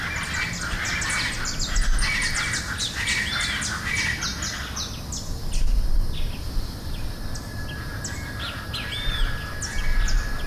Praia do João Paulo
Birds of Florianópolis at 6am. One can hear the backgroud sound of the highway.
Florianopolis, Brazil, Birds